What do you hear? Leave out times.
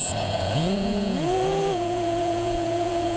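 FPV quadcopter's brushless motors throttling up without lifting off.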